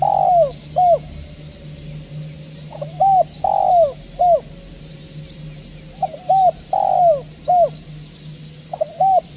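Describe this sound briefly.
Spotted dove cooing.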